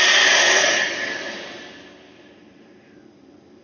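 A woman's long, hissing exhale, the 'sss' lung sound of the Taoist Six Healing Sounds, loud at first and fading out over about two and a half seconds.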